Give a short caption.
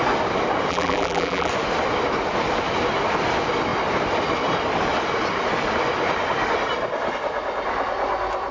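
GBRf Class 66 diesel locomotive.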